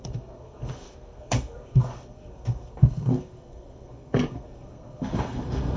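Hard plastic card cases clacking against each other and the table: several sharp knocks as a stack of them is squared up and set down, then a longer rough rubbing noise near the end.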